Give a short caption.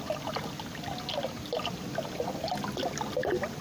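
A thin stream of water pouring into a container of water, splashing and bubbling in quick, irregular plops.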